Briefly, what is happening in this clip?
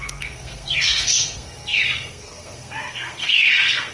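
Budgerigar chirping: a long run of short, high chirps in irregular clusters.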